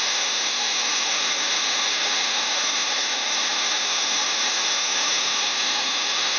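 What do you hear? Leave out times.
Electric drill running steadily at speed, spinning a cork fishing float on its rod while a strip of sandpaper is held against the turning cork, a constant high whine with the hiss of sanding.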